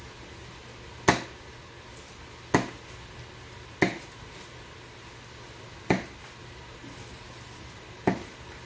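Five sharp clicks, irregularly spaced about one and a half to two seconds apart, as a soldering iron is worked over a piece of EVA foam on a worktable, over a low steady hum.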